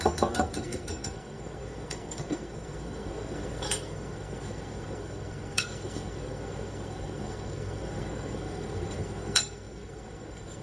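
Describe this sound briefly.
Small metal spoon stirring a thick Caesar dressing in a glass bowl and clinking against the glass.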